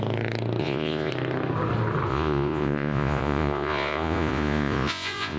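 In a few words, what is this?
truck engine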